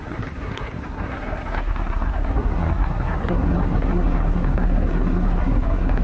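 Road noise inside a moving car's cabin at expressway speed: a steady low rumble of tyres and engine with a hiss of air, growing louder between about one and a half and three and a half seconds in.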